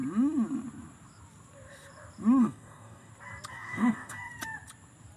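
Chickens calling nearby: three loud calls, each rising and then falling in pitch, the first close to a second long and the later two shorter. A few faint clicks come near the end.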